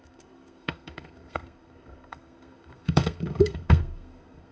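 Gears and parts of an opened Hilti TE905 demolition hammer's gearbox clicking and clattering as they are handled and lifted out. There are a few light clicks first, then a denser clatter with two louder knocks about three seconds in.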